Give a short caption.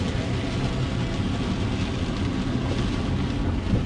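Steady low rumble of a car driving on wet roads, heard inside the cabin, with rain hitting the windows and body.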